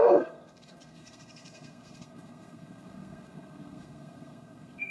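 A Saint Bernard puppy barks once, then only a faint low rumble remains, and a brief thin high whine comes near the end.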